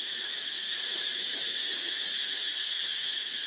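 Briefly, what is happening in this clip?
Dense chorus of insects: a steady, high-pitched drone that holds unchanged throughout.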